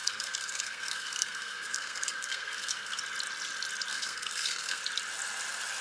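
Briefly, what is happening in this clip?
Handheld shower sprayer at a salon shampoo basin running steadily, water spraying through hair and splashing into the basin. It makes a constant hiss with small patters and drips.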